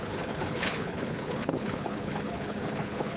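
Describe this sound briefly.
Steady engine hum and road noise heard from inside a moving bus, with air rushing in at the side window.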